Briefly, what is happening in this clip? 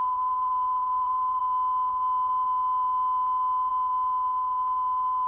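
Steady 1 kHz line-up test tone that accompanies colour bars: one unbroken pure beep at a constant level, with a faint low hum beneath it.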